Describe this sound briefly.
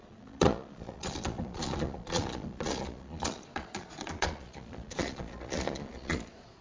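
Ratchet wrench clicking in quick runs with short pauses as the lock nuts on a dry-cell HHO generator's end plate are loosened.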